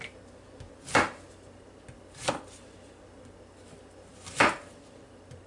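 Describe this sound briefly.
Kitchen knife slicing yellow squash on a thin plastic cutting mat: a sharp knock each time the blade cuts through and strikes the board.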